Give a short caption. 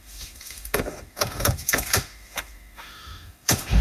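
Irregular clicks, taps and light knocks of hands working the car's dashboard controls in the cabin, some in quick clusters.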